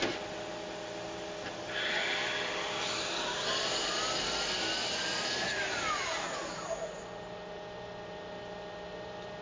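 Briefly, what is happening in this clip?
Miyano BNA-42MSY CNC lathe machining a steel part.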